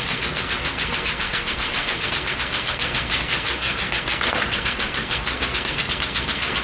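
Hand trigger spray bottle spritzing iron remover onto a truck's paint: a fast, even run of short hissing sprays, faint throughout.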